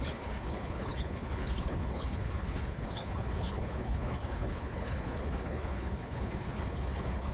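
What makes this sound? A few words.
birds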